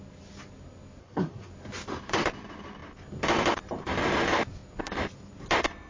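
Hammer blows on a steel axle, struck irregularly about eight times, with a short rough scraping rattle about four seconds in.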